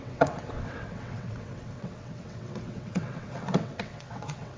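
A handful of sharp clicks and taps from a screwdriver working the small T6 Torx screws out of a laptop's bottom cover and setting them down on it.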